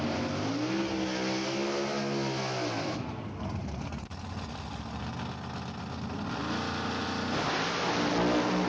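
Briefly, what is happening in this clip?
Drag-race cars' V8 engines revving, the pitch rising and falling in blips.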